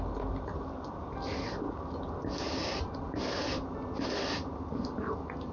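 Food-preparation handling sounds: a few light clicks and several short scraping swishes.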